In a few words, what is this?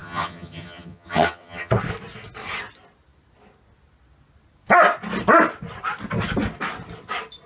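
dog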